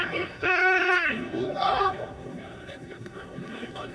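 Men shouting on a rugby pitch as a scrum is set: one loud, high, held shout about half a second in that drops at its end, then a shorter shout, with scattered talk around them.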